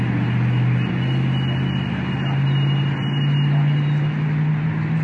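A vehicle engine running as a steady low hum that climbs slowly in pitch, over a steady background hiss.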